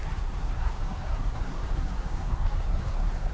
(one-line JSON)
{"title": "Moorlinse, Berlin Buch - near the pond, ambience", "date": "2020-12-24 05:19:00", "description": "05:19 Moorlinse, Berlin Buch", "latitude": "52.64", "longitude": "13.49", "altitude": "50", "timezone": "Europe/Berlin"}